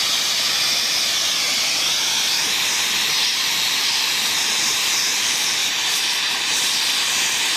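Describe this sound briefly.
Hand-held gas torch burning with a loud, steady hiss as it heats a vise-clamped stack of quarters for a mokume gane billet.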